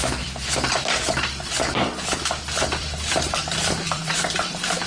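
Irregular light clicks and knocks, a few a second, from hands working a tubeless mountain-bike tire and its bead on the wheel rim, over a steady low hum.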